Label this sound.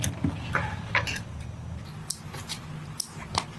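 sewing machine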